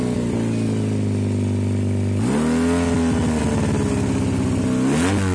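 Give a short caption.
Carbureted Kawasaki Ninja 250 four-stroke parallel twin, its engine reworked to sound like a 1000cc big bike, running at idle and being blipped on the throttle. It starts with a few slower revs.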